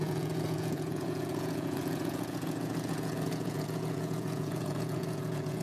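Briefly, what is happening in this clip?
Engine of an early-1990s GM full-size pickup idling steadily and loudly.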